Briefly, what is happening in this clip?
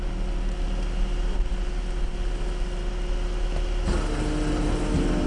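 Rear-loading garbage packer truck's packing mechanism running: the engine and hydraulics work steadily as the packing plate sweeps refuse into the body.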